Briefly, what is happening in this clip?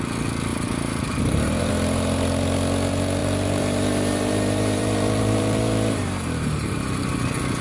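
Motorized bicycle's small gas engine kit running under way.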